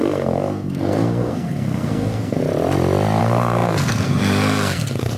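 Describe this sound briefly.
Pit bike engines revving hard and falling back again and again as the bikes go over dirt jumps, with an occasional sharp clatter.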